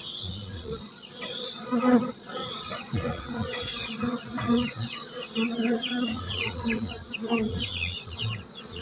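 Honeybees buzzing in flight at the entrance of their nest in a hollow log, the buzz swelling and fading as single bees pass close. A run of quick, high chirps sounds in the background from about three seconds in.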